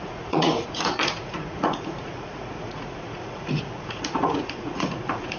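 A sharp knock about half a second in, followed by a few lighter clicks and taps and later scattered faint ones: a cable and its plug being handled and put behind a TV on a wooden cabinet.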